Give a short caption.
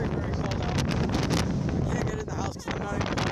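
Wind blowing across a phone's microphone, loud and uneven, dropping off briefly between gusts.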